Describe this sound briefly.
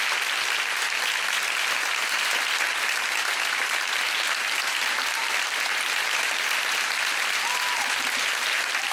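Large audience applauding.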